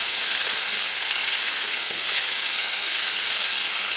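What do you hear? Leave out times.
Finely chopped onions frying in hot oil in a nonstick frying pan, a steady sizzle.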